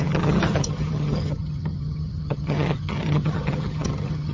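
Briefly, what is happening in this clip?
Knocks and clicks of gear being handled on a fishing kayak, over a steady low hum.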